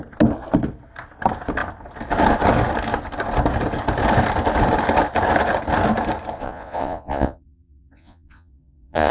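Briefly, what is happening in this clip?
Paper take-out bag and foil sandwich wrappers rustling and crinkling as they are handled, in several long bouts with short pauses and a few sharp knocks.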